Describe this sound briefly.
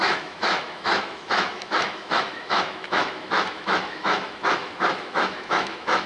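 GWR Manor class 4-6-0 steam locomotive no. 7828 Odney Manor working a train away from a station.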